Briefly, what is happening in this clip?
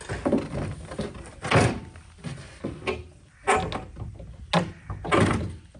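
Wooden cart box knocking and thudding against the cart's metal frame as it is tilted up, set down and lifted again: a string of irregular knocks.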